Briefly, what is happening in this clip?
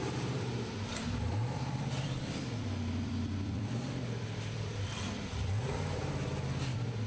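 Rock crawler buggy engines revving in repeated short bursts of throttle, the pitch swelling and dropping again and again as the buggies crawl over boulders.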